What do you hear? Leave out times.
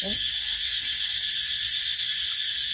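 A steady, high-pitched, rapidly pulsing buzz of insects in tropical vegetation.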